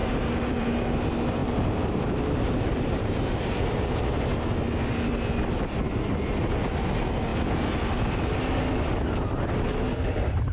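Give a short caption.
Mini jet boat's Yamaha four-stroke engine running steadily at speed through its jet drive, with water rushing along the hull.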